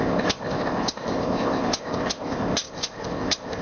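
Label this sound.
train wheels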